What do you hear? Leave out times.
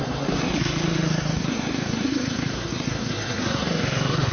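Steady, high-pitched insect drone of crickets or cicadas in forest undergrowth.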